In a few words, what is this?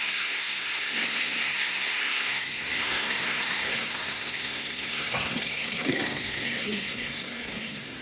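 grinder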